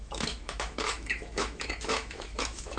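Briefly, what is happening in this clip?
Biting and chewing a chocolate-coated ice cream bar.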